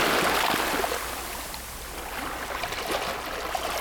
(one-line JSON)
{"title": "Peníscola, Castelló, Spain - LIQUID WAVE Calm Sea, Laps, Water on Rocks, Fizzy, 0.2m", "date": "2018-08-05 17:30:00", "description": "Peníscola, SPAIN\nNatural Park of Serra d'Irta - Coves\nREC: Sony PCM-D100 ORTF", "latitude": "40.27", "longitude": "0.32", "timezone": "GMT+1"}